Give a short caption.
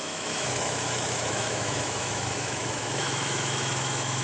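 Motorbike engine running under way, with steady road and wind noise.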